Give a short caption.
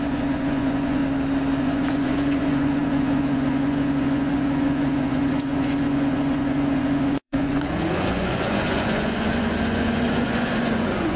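Orion transit bus engine and drivetrain running with a strong steady whine.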